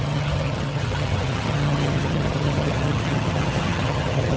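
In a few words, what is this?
boat motor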